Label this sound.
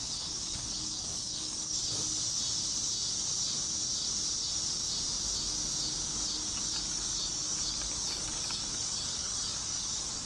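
insects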